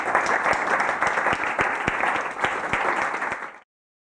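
Audience applauding, many hands clapping, until the sound cuts off abruptly near the end.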